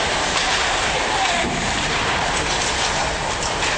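Steady loud rumbling din of a game in a sports venue, with faint voices mixed in.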